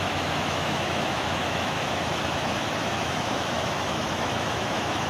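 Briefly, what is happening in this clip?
Fast mountain stream rushing over rocks.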